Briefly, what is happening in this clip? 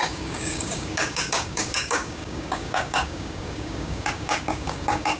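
Hard plastic toy pieces clicking, tapping and clattering as a small plastic toy shop display case and its pieces are handled and set down: many irregular sharp clicks, some in quick runs.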